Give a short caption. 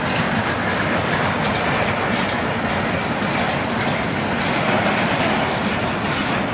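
CSX freight train cars rolling past at a grade crossing, steel wheels clattering steadily over the rails and crossing.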